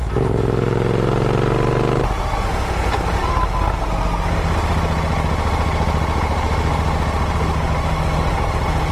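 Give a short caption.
Royal Enfield Interceptor 650 parallel-twin engine through AEW TE101 aftermarket exhausts: the motorcycle accelerating through the gears.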